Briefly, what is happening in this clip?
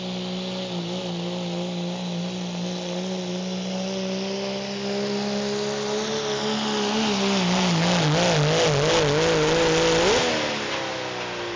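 A pulling diesel pickup's engine at full throttle, holding a steady high-revving drone as it pulls the sled.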